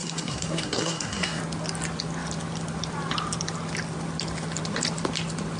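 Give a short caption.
Chihuahua eating dry kibble from a plastic bowl: an irregular run of small crunches and clicks as it chews, over a faint steady low hum.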